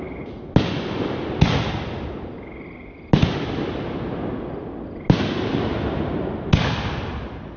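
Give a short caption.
Raccoon Fireworks Holy Nishiki canister shells firing in a steady sequence.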